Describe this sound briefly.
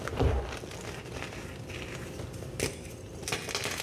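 Hands crushing and crumbling blocks of dyed gym chalk: continuous dry crunching and crackling, broken by irregular sharp snaps as pieces break off.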